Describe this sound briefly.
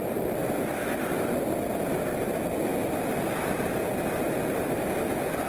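Steady rush of airflow over the camera on board a Skyhunter 1.8 m RC plane in flight, mixed with the plane's electric motor and propeller running.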